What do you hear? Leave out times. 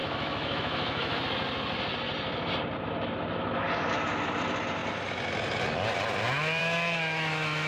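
Homemade engine-driven table circular saw running and ripping timber slabs: a loud, steady, dense mechanical din.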